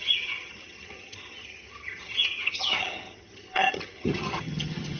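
A metal spatula clacks sharply once against a frying pan just before four seconds in, then scrapes and stirs steadily in the pan as two eggs are mixed into fried vegetables.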